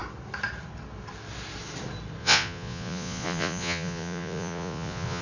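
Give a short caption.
Small clicks and taps of a smartphone's parts and repair tools being handled during disassembly.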